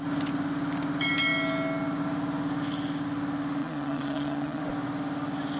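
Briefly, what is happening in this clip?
Asphalt paver's diesel engine running steadily at a constant pitch while it lays asphalt.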